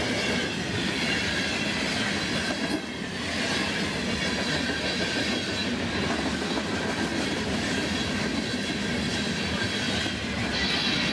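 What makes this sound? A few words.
freight train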